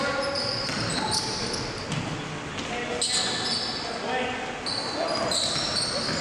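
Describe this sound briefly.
Basketball game sounds in a gym: a ball dribbling and bouncing on the hardwood floor, short high-pitched squeaks from shoes, and players calling out, all echoing in the large hall.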